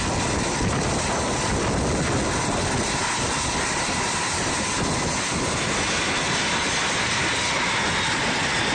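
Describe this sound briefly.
E-3 Sentry's four turbofan jet engines running: a steady whine over a rushing roar, in several cut-together takes.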